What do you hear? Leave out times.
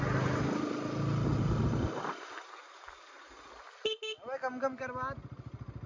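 Bajaj Pulsar NS200's single-cylinder engine running as the bike rides.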